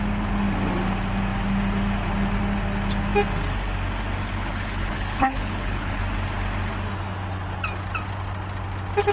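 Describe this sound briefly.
Dump truck's diesel engine running steadily while its hydraulic hoist tips the loaded bed.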